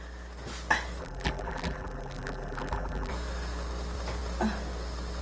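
A few light knocks and rustles of a person sitting down at a table, the clearest about half a second in and another near the end, over a steady low hum.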